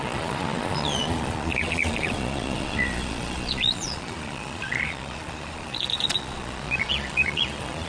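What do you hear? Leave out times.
Small birds chirping on and off over a low steady background hum.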